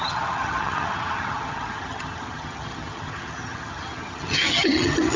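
Steady faint outdoor background noise, with a brief vocal sound about four and a half seconds in.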